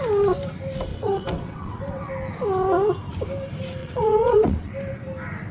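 Kitten meowing, four short meows that fall in pitch, spaced about a second or so apart, over a faint steady tone.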